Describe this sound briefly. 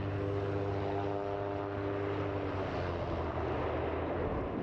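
ATR 72-600 turboprop landing, its propellers giving a steady multi-tone drone with a falling whine as it passes low on approach. The propeller tones shift in pitch as it rolls out on the runway.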